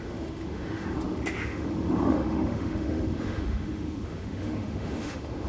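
Steady low outdoor background rumble with a few faint soft knocks, as someone walks across grass carrying the recording phone.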